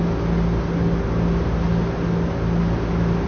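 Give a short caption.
A steady low hum with a faint hiss, pulsing faintly and evenly throughout: room tone from a fan or similar machine.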